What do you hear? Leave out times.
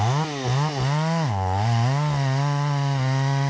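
Solo by AL-KO 652 petrol chainsaw running under load as it cuts through a thick log, its engine note wavering as the chain bites.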